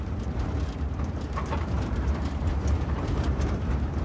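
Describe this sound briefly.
Car driving along a road: a steady low rumble of engine and tyres, with a few short knocks.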